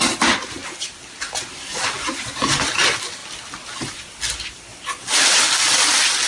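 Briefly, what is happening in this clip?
A cardboard shipping box being handled and opened, with scattered light taps and rustles.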